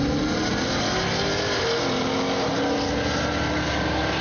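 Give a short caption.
Two cars launching off a drag-strip start line, a Pontiac Trans Am WS6's LT1 V8 and a Chevrolet S10 pickup, engines revving up hard under full throttle.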